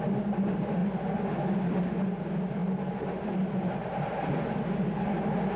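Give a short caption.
Keihan Railway train running at speed, heard from inside the carriage: steady wheel-and-track rumble.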